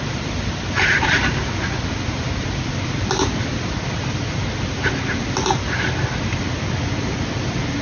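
Two sharp computer mouse clicks about two seconds apart, each a quick double tick of press and release, over faint room tone. There is a softer rustling noise about half a second in.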